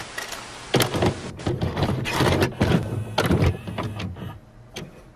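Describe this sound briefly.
Videocassette recorder mechanism.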